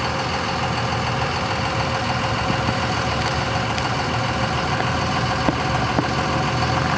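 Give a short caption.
A vehicle engine idling steadily, with a couple of faint clicks.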